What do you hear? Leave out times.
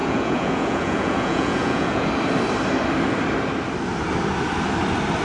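Steady jet turbine whine over a rumble from a Boeing 757-200 airliner on the apron.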